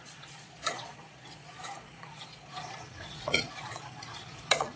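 Steel ladle stirring thin urad flour batter in a steel pot, stirred quickly to keep lumps from forming, with a few sharp clinks of the ladle against the pot over a steady low hum.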